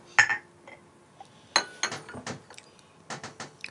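A handful of light clinks of a porcelain teacup against its saucer as it is lifted and set down, short sharp knocks with a brief china ring, bunched in the second half.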